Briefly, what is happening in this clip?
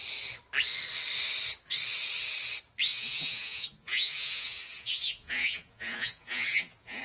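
A young piglet squealing loud and shrill in distress as it is held and restrained in a person's hands.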